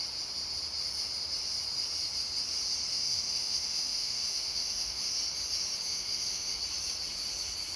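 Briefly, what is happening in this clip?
A dense chorus of insects trilling, steady and high-pitched.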